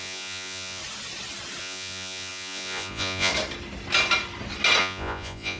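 Water running steadily from a kitchen faucet into the sink. About two and a half seconds in, metal pots and bowls start to clatter: six or so sharp clinks with a brief metallic ring.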